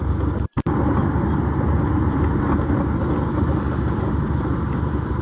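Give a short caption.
Steady car cabin noise from a dashcam recording: the car's engine running and road rumble.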